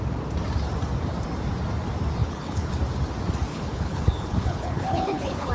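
Outdoor ambience with a steady low rumble and a few faint ticks; faint distant voices come in near the end.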